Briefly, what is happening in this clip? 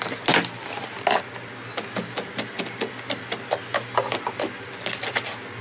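Hands pressing and squishing slime, with many sharp little pops and crackles as trapped air bursts.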